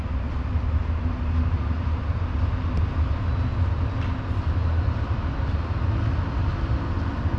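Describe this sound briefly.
Steady low rumble of Boeing 737 jet engines from airliners taxiing on the apron, heard through the terminal glass.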